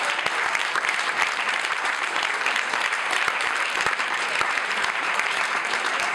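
Audience applause: many hands clapping together, starting suddenly and keeping up at an even level.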